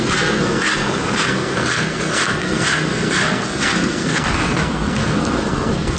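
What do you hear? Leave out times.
Skateboard wheels rolling on asphalt, a continuous rumble, with many sharp clacks and slaps of the board against the ground.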